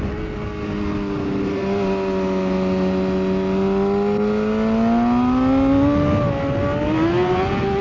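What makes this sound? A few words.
motorcycle engine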